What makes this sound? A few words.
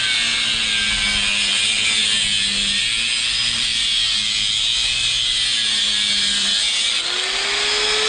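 angle grinder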